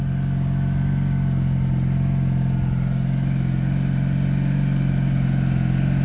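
1997 Honda Magna's 750 cc V4 engine idling steadily.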